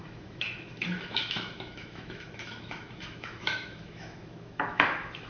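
Tableware being handled on a table: a string of clinks and light knocks, some ringing briefly, with the loudest clack about four and a half seconds in.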